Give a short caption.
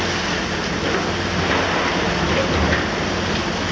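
Liebherr R960 demolition excavator's diesel engine running steadily under working load as its long-reach front tears into the building's concrete and steel, with crunching, scattered knocks of debris and a higher tone coming and going.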